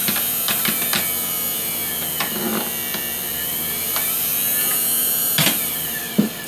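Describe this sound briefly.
Small electric motor run by a homemade motor controller, giving a steady electric whine that sweeps slowly up and down in pitch.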